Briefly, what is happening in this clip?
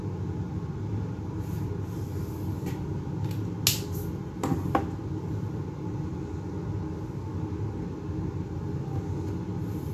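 Steady low hum of room noise with a few sharp clicks.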